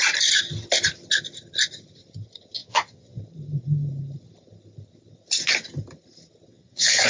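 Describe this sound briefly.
Paper and cardstock being handled: short rustles and scrapes as a patterned paper strip is laid into a pocket and pressed flat.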